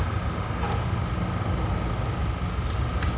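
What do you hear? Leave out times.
Plastic vent grille of a chest freezer's compressor compartment handled and pressed into place.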